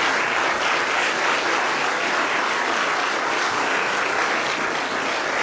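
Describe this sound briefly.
A roomful of people applauding steadily, many hands clapping at once.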